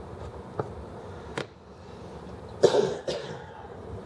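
Light clicks of small metal parts as the cylinder head of a miniature model engine is unbolted and lifted off, then two short coughs close together about three seconds in.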